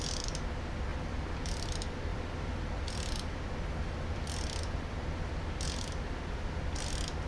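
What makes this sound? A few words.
ratchet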